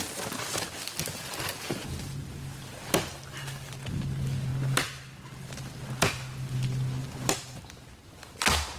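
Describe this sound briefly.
Dry dead wood cracking and snapping as branches and a dead standing tree are broken up by hand, with more than a dozen sharp cracks spread through, and rustling and crunching steps in forest leaf litter in between.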